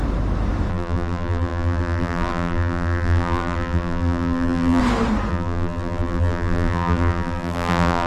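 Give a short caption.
Mercedes-Benz Actros L truck driving at speed: a steady low engine and road drone, with several short whooshes along the way.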